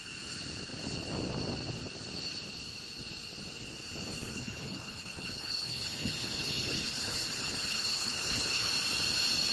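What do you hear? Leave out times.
Liquid oxygen servicing cart hissing as oxygen is vented and transferred.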